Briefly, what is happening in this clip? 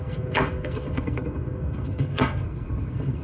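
Metal brackets and small hardware being handled on a plywood panel: about eight sharp clicks and taps at irregular intervals.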